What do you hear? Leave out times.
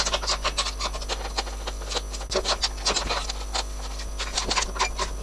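Socket ratchet clicking in short quick runs as bolts are undone.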